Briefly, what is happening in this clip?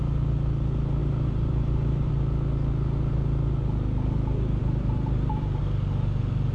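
Motor vehicle engine running steadily close by, its low note shifting slightly a few times.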